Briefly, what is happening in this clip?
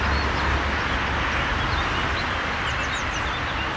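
Class 185 electric locomotive hauling a container freight train on its approach, a steady low rumble that grows a little louder.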